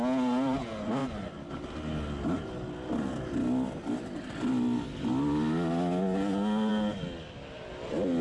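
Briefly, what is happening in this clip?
Motocross dirt bike engine heard close up from on board, revving hard through the gears: its pitch climbs again and again and falls back at each shift, with a few brief throttle cuts where the level drops.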